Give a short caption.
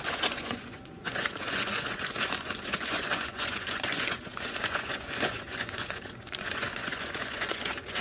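Foil snack bag of nacho chips crinkling and crackling as it is handled.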